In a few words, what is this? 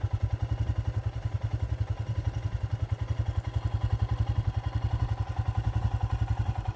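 engine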